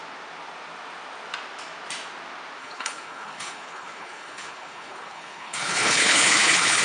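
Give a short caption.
Vintage Lionel O gauge toy train running slowly on metal track: faint scattered clicks from the wheels and couplers.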